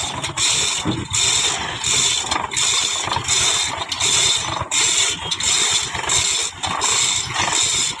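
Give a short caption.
Steel mould of a spun (hume) concrete pipe machine turning on its drive rollers: a continuous, fast, evenly repeating metal clatter over a running rumble. The spinning packs the concrete against the mould wall.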